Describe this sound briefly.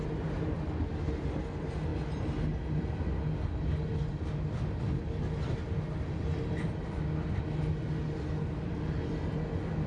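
A CSX freight train of open-top hopper cars rolling steadily past: a continuous rumble and rattle of the cars, with wheels clicking over the rail joints.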